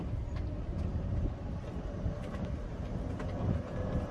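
Small electric cart driving along a road: a steady low rumble of the wheels with wind on the microphone, a faint steady whine and a few light rattles.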